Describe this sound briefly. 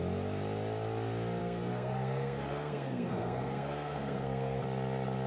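Underbone motorcycle engine running.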